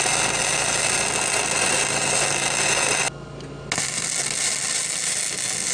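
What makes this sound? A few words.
welder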